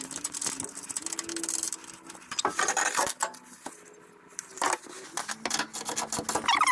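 Metal clinking and ticking of nuts, bolts and a combination wrench as bolts are fitted and tightened through a steel gas-tank bracket on a truck frame. The sharp clicks come in clusters, about two and a half seconds in and again in the last two seconds.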